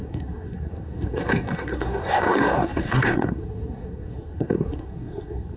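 Hands handling a vintage Coach leather handbag, opening the flap and inner pocket: rustling of leather with a few sharp clicks, the loudest about three seconds in, then a couple of faint ticks.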